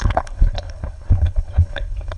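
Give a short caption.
An action camera being plunged into an aquarium tank.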